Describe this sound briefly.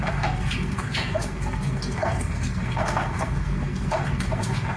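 Crochet hook working yarn through single crochet stitches.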